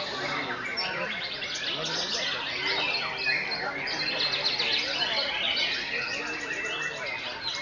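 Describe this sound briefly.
Many caged white-rumped shamas (murai batu) singing at once: a dense, unbroken chorus of rapid trills and whistles.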